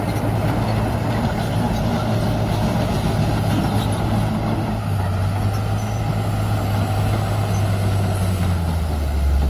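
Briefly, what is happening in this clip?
Crawler bulldozer's diesel engine running as it pushes soil with its blade.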